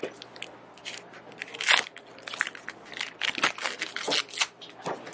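Foil booster-pack wrapper crinkling and crackling as it is torn open and handled, in irregular sharp crackles.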